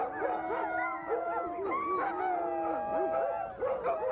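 A pack of stray dogs howling and yelping together, several voices overlapping, some howls drawn out for a second or more.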